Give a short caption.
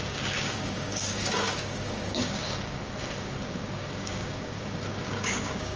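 Wok of water at a rolling boil over a gas burner, hissing and bubbling steadily as swimming-crab pieces blanch.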